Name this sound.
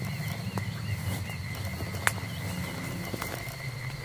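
cricket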